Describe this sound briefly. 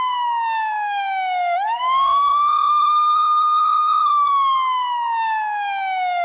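Police siren sounding a slow wail.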